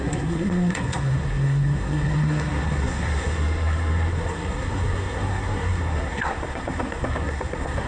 Civie Cintre Queen St Auckland city
Traffic light signal